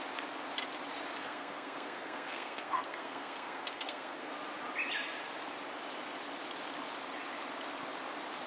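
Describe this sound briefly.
Outdoor ambience: a steady hiss.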